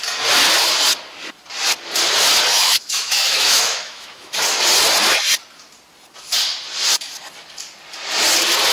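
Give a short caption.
Adhesive tape being worked by hand close to the microphone.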